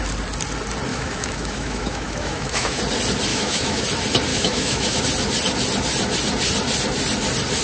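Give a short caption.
Metal ladle scraping and knocking against a wok as noodles with bean sprouts are stir-fried over a high gas flame, with sizzling over the steady rush of the gas burner.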